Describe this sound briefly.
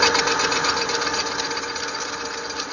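Small lathe line boring: a boring bar turning in a bore and cutting metal, a steady machine drone with a hum and a thin high whine.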